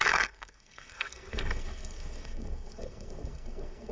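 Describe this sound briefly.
Underwater camera audio from a spearfishing dive.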